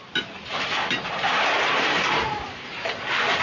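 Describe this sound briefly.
Eating sounds close to the microphone: fingers working rice on a china plate and chewing.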